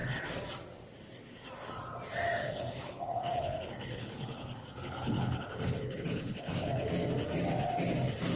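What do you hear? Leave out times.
Graphite pencil scratching across paper in quick back-and-forth shading strokes, with short pauses between runs.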